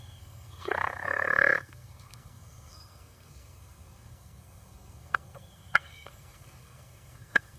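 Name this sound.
turkey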